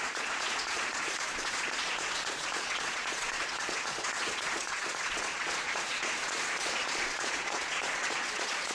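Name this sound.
audience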